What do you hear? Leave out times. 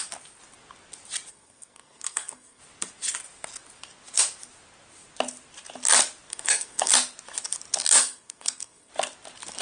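Laminated picture cards being picked up, handled and pressed onto a card board: short scattered scraping and crinkling noises.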